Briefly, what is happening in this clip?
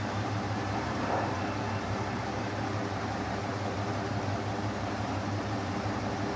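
Steady low hum of an idling vehicle engine, heard from inside the vehicle.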